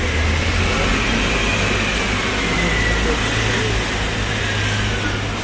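Steady city traffic noise with a low rumble, and a faint high tone that slowly falls in pitch through the middle.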